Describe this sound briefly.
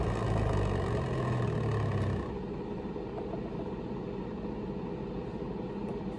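Nutribullet centrifugal juicer's motor running with a steady hum.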